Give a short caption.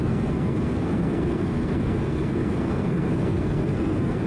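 Steady, unchanging low rumble of a Boeing 767-300 jet airliner's engines and airflow.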